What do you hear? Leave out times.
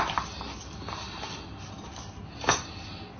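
A spoon knocking and clinking against a bowl: about eight light, scattered taps over a low background hum.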